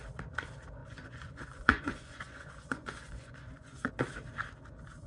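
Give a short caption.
A deck of cards being shuffled and handled by hand: soft, irregular snaps and slides of card on card.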